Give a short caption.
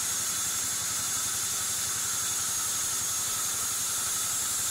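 Sawmill band saw ripping a beam of white teak (gmelina) lengthwise: a loud, steady hiss of blade through wood with a high steady whine on top.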